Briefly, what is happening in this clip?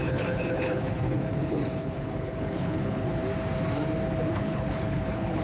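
Inside an MTR M-Train electric multiple unit.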